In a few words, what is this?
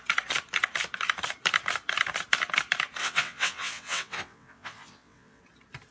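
mandolin slicer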